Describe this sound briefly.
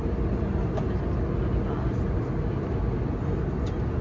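Airliner cabin noise in flight.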